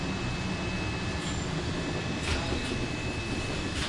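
City bus heard from inside while driving: steady engine and road noise, with a thin steady high whine. A few brief rattles come about midway.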